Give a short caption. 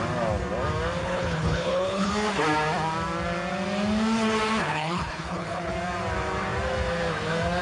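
Several two-stroke race motorcycles running at high revs, more than one engine heard at once. Their pitch climbs through each gear and drops repeatedly as the riders shift and brake.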